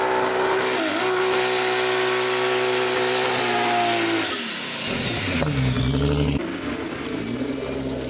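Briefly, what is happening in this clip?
Toyota Cressida's 2JZ inline-six engine revving hard again and again through a burnout, the pitch climbing and dropping, over a hiss of spinning tyres.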